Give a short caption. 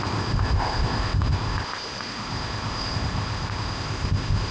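Crickets chirping in a steady high drone, with scattered low thumps as the phone is handled and moved, and a faint low hum that comes and goes.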